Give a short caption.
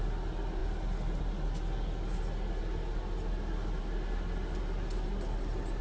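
Steady low rumble of a tour bus's engine and road noise, heard from inside the cabin, with a few faint light clicks.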